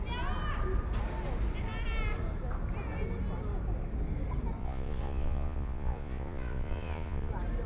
ZhuChang Park, Taipei City - in the Park
Chat between elderly, Traffic Sound, Kids game noise, Birds sound
Please turn up the volume
Binaural recordings, Zoom H4n+ Soundman OKM II